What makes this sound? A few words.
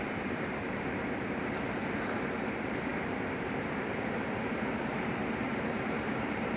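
train station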